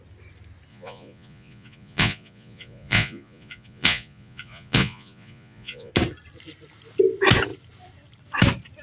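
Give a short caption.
A heavy chopper blade hacking pig's head meat and bone on a wooden log.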